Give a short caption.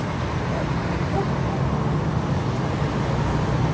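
Steady low rumble of motor vehicles: a constant engine and traffic drone with no sharp events.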